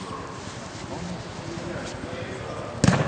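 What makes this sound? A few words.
football kick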